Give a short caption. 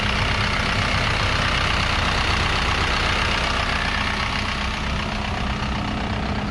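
Isuzu NQR truck's diesel engine idling steadily, with an even hum under a broad steady hiss.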